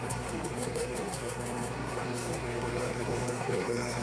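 Dried oregano shaken from a spice shaker onto raw chicken pieces in a glass bowl, heard as faint rapid ticks over a steady electrical hum.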